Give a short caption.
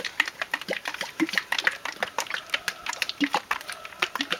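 Plastic bottle of paint being shaken hard.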